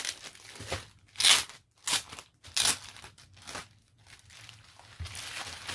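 Clear plastic packaging bag crinkling as it is pulled open and handled: several short, sharp crackles about a second apart, the loudest almost one and a half seconds in, then a softer, longer rustle near the end.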